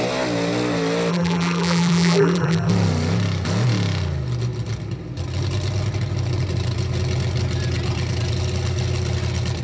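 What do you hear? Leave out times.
Pro Street 4x4 pulling truck's engine revving up and holding high rpm at full throttle as it drags the pulling sled, the pitch wavering a little.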